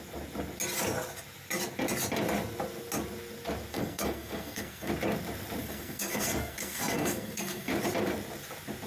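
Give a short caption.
A metal spatula scrapes and knocks against a steel kadai in irregular clusters while masala is stirred and sautéed, with the frying masala sizzling low underneath.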